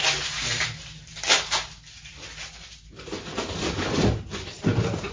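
An old wooden sideboard's doors and fittings being handled: irregular wooden clatters and knocks, the sharpest just under one and a half seconds in, then softer scuffling.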